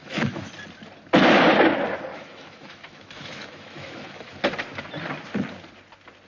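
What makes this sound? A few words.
gunshot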